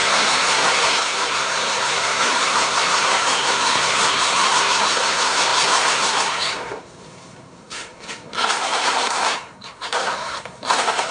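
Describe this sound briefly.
Stanley 20V cordless drill boring into a wooden beam with a 1.5-inch spade bit.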